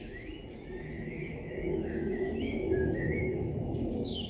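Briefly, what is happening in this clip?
Several birds singing and calling together in a busy run of chirps and trills.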